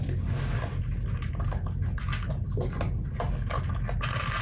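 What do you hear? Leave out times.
Raccoons chewing and crunching food from a dish, with many small irregular crunches and clicks.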